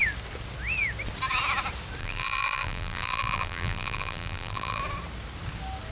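A goat bleating about four times, the middle two calls loudest, with a few short rising-and-falling chirps before and between the bleats.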